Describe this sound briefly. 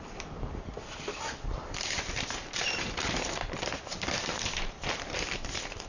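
Handling noise.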